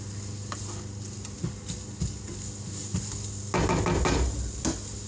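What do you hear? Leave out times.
A spatula stirring and knocking scrambled eggs around a non-stick frying pan over a quiet sizzle.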